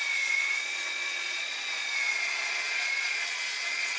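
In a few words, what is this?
circular saw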